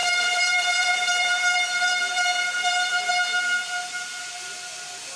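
A long, loud horn blast: one steady held note with strong overtones, sounding for about four seconds before fading away.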